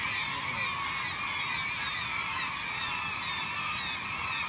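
A large flock of gulls calling all at once: a dense, unbroken din of overlapping cries.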